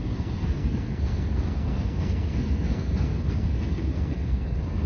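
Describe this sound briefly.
Freight train cars, open hoppers and boxcars, rolling past close by: a steady, deep rumble of steel wheels on rail.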